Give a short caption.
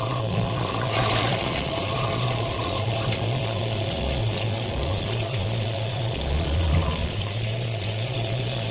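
Consul 16 kg top-load washing machine draining: its drain pump runs with a steady hum while water runs out of the tub.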